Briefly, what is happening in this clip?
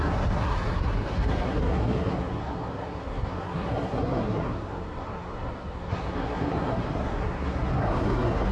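Ocean surf at night.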